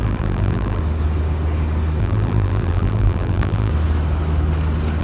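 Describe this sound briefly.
Hyundai Veloster hatchback idling steadily, a constant low hum.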